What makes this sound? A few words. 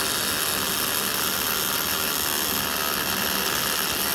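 tattoo machine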